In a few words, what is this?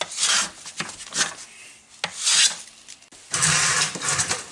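hand plane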